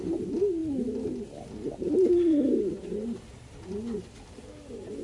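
Domestic fancy pigeons cooing: a run of low, rising-and-falling coos that overlap, loudest about two seconds in, then single coos near the end.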